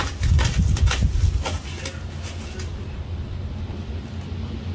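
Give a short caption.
Plastic stretch wrap being slit and torn off a pallet.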